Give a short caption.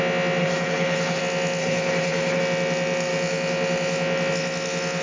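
Old belt-driven cast-iron jointer running at full speed, its electric motor and three-blade cutter head giving a loud, steady hum with a high whine.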